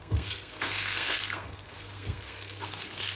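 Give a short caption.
Garlic being peeled by hand over a plastic cutting board: the papery skins rustle and crackle in short bursts, with a few soft knocks on the board.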